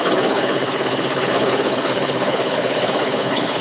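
Vertical milling machine's end mill cutting across the workpiece in one pass: a steady machining sound with a fast, even pulsing starts just after the opening and stops near the end.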